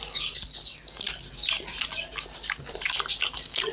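Close-miked chewing of pork belly and rice: irregular wet mouth clicks and smacks, sparse at first and busiest about three seconds in.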